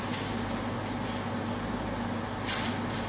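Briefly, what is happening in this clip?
Steady background hum and hiss with a few faint handling clicks and rustles.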